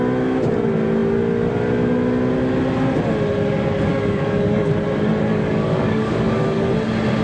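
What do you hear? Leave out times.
Ferrari 488 Pista's twin-turbo V8 running hard at speed, heard on board.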